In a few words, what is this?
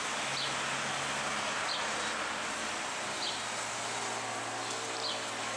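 house sparrow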